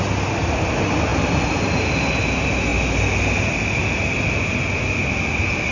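City street ambience: a steady low rumble of traffic under a continuous high, even insect drone, typical of cicadas in summer.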